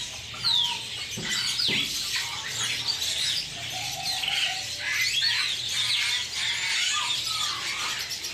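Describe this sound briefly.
A dense chorus of many caged parrots and parakeets chirping and squawking at once: overlapping short, high calls that slide up and down in pitch, with a faint steady low hum beneath.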